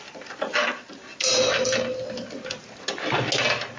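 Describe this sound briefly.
Irregular clicks, taps and knocks of hands and tools working inside a metal electrical distribution panel, handling breakers and wires.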